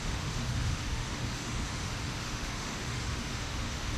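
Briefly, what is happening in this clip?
Rain falling steadily, an even hiss, with a low rumble underneath.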